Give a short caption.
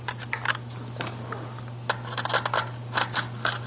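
Irregular plastic clicks, knocks and scraping as the hose and hand tool of a Hoover carpet cleaner are handled and clipped on, over a steady low hum.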